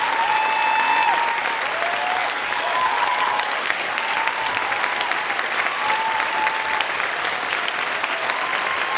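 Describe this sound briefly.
Theatre audience applauding steadily, with scattered whoops and cheers rising over the clapping.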